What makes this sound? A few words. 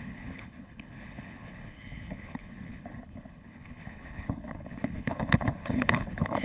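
kayak splashing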